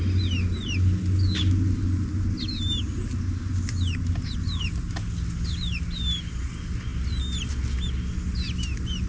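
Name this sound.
chicken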